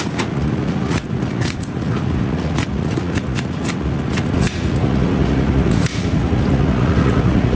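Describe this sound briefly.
Knife chopping freshly fried, flour-coated tilapia into cubes on a cutting board: a run of irregular sharp knocks over a steady low hum.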